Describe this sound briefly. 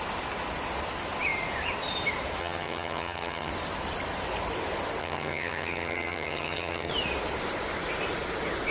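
Outdoor forest ambience: a steady high-pitched insect trill over an even hiss.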